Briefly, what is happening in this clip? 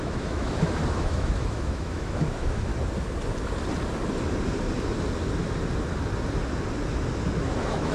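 Wind on the microphone over sea waves washing, a steady rushing noise with a few louder swells.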